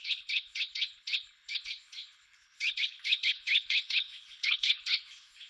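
Eurasian nuthatch calling: a rapid series of short, piping whistled notes, about four a second, in two runs with a brief pause near the middle.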